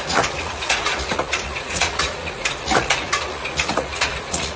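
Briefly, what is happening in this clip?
Automatic rotary jar filling, foil-sealing and capping machine running: a steady machine hum under a stream of sharp clicks and knocks as the plastic jars are indexed and worked.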